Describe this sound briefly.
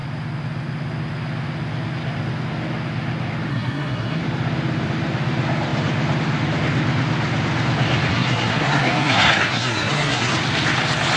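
Alco-built diesel locomotives working under power as they approach, their engines' low drone growing steadily louder.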